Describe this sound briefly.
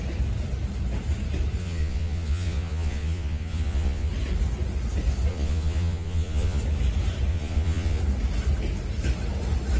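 Freight cars of a long manifest train rolling past: a steady low rumble of steel wheels on rail with light, irregular clicking.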